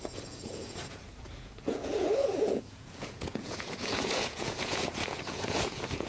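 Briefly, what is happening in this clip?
Packed sleeping bag in its nylon compression sack being unstrapped and opened: webbing straps worked loose through their buckles and the drawstring pulled open.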